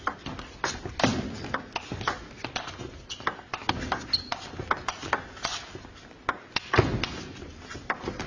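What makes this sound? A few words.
table tennis ball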